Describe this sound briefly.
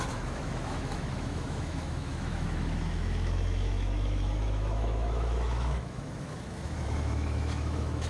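Road traffic close by, led by a large vehicle's engine running with a low hum.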